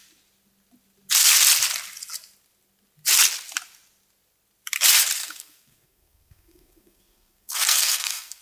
Sound effects > Natural elements and explosions
brushing leaves with foot
Brushing leaves using foot
leaves, forest, brushing